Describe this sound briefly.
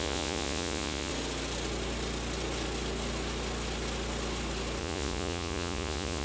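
Woodland Mills HM126 portable band sawmill running steadily, its gas engine driving the band blade through a shallow skim cut along the top of a 6x6 timber.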